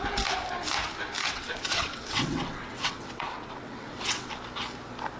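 Chef's knife slicing green onions on a plastic cutting board: sharp knocks of the blade against the board, about two a second, spacing out in the second half.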